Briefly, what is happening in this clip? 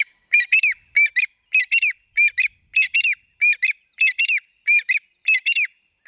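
A francolin calling.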